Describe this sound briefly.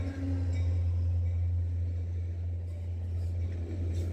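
ACE commuter train of bilevel coaches rolling into the station over a steady low rumble.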